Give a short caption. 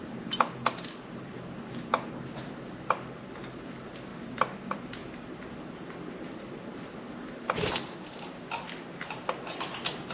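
Pet budgies moving about their cage, making irregular light clicks and taps.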